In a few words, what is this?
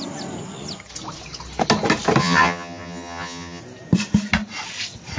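rooster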